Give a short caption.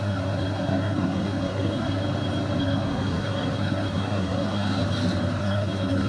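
HQ800 combination lathe-mill running with its chuck spinning while it turns down a steel output shaft, the tool fed by hand on the top slide. A steady low hum with a thin, steady high whine above it.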